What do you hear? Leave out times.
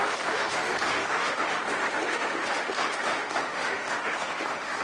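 An audience applauding: many hands clapping in a dense, steady patter that starts abruptly.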